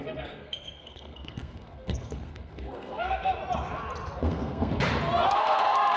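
A futsal ball being kicked and bouncing on a sports-hall floor, with players calling out. About four and a half seconds in, loud shouts and cheering break out as a goal is scored.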